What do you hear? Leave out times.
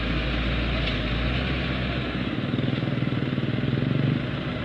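Heavy diesel construction machinery running steadily.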